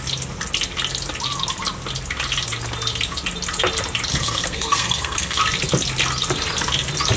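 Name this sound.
washing vegetables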